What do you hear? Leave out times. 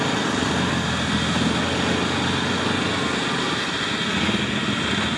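ATV engine running while riding a dirt trail.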